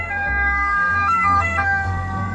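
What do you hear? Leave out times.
Ambulance siren sounding, its pitch stepping between two notes.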